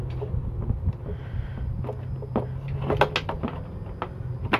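Plastic clicks and rattles of a tail lamp wiring harness and its bulb-socket connectors being handled and pulled loose from the housing, with a dense run of sharp clicks in the last two seconds. A steady low hum runs underneath.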